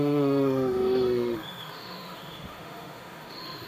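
A man's voice holding one long, steady chanted tone, like an intoned prayer, which stops about one and a half seconds in. After it, birds chirp faintly in the background.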